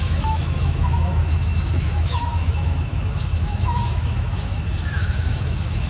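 Outdoor forest ambience: insects buzzing high in spells of a second or two that stop and start, with short chirps, most likely a bird, repeating about once a second, over a low steady hum.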